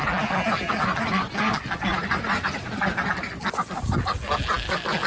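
A flock of domestic ducks quacking continually, many short calls overlapping as they come out of their pen.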